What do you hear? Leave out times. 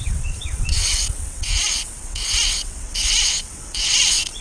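An insect calling in a series of about eight evenly spaced, high-pitched buzzing pulses, with a low rumble of wind or handling noise underneath.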